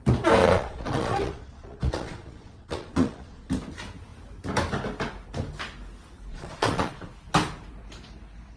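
Footsteps climbing old wooden stairs and then walking on wooden floorboards: irregular knocks and creaks of the boards, about one a second, the loudest and longest about half a second in.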